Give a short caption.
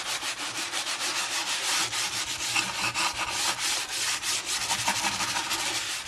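Sponge with coarse salt grains scrubbed hard back and forth over a stainless steel sink, a fast gritty rubbing.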